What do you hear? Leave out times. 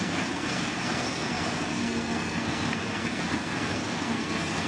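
Caterpillar 992G wheel loader's large V8 diesel engine working hard through a loading cycle.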